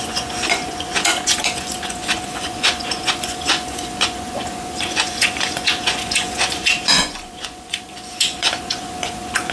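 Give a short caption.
Eating at the table: a metal spoon and chopsticks clinking and scraping against a glass bowl, with chewing, over a faint steady hum.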